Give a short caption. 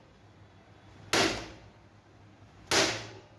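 Hammer blows on the steel motorcycle frame as the bent chassis is straightened cold.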